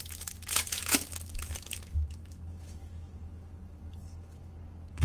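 Foil hockey card pack torn open and its wrapper crinkled, busiest in the first two seconds and quieter after, with a dull thump near the end.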